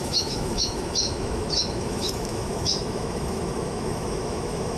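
An animal's call: a run of short, high chirps, two or three a second at first, spacing out until they stop about three seconds in. Steady low background noise underneath.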